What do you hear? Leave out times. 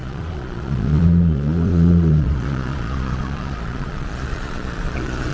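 City street traffic, with cars and motorcycles running past.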